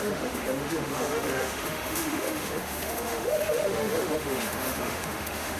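Indistinct men's voices talking in the background over a steady low rumble.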